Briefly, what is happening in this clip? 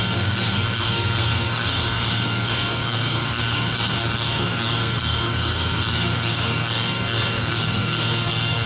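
Pen-style permanent-makeup machine with a fine single-needle cartridge running with a faint, steady electric buzz as it shades pigment into latex practice skin in a pendulum motion.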